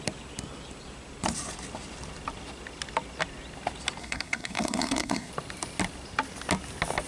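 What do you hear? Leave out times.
Irregular crackling and clicking of leaves and twigs close to the microphone, in several bursts with quieter gaps between, as the camera and rifle are shifted about inside a hedge.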